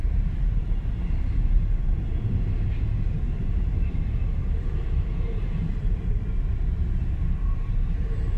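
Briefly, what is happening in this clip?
Canadian Pacific double-stack container freight train rolling through a level crossing, a steady low rumble of the passing cars, heard from inside a car's cabin.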